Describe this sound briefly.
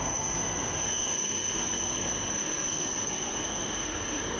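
E7/W7-series Shinkansen train running into the platform and slowing, a steady rushing rumble as the cars pass.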